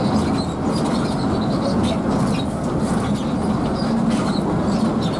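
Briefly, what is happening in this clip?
Steady drone inside a coach's cabin at highway speed: engine and road noise from the moving bus, with a steady low hum running throughout.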